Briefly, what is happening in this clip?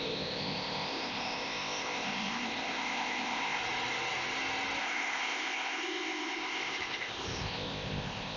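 Turbocharged 2JZ-GE inline-six in a Lexus IS300 on a chassis dyno making a power pull. It runs up through the gears.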